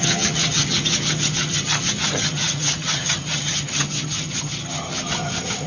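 Electric clothes iron rubbed quickly back and forth over a sheet of paper laid on Milo powder, a steady scraping rub of several strokes a second. The paper cover is kept moving under the hot iron so it does not scorch while the powder presses into a chocolate slab.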